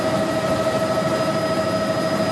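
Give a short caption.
Turbine helicopter in flight heard from inside the cabin: a steady engine whine with a few high tones over dense rotor and engine noise, unchanging throughout.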